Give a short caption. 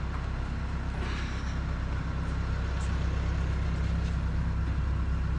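A steady low engine drone, like a vehicle idling.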